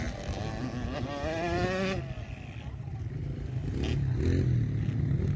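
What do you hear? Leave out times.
Dirt bike engines.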